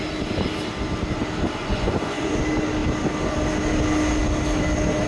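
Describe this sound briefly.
Jet airliner engines running with a steady whine of several held tones over a rushing noise.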